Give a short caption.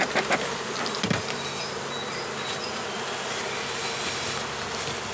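Honeybees buzzing steadily around an opened hive.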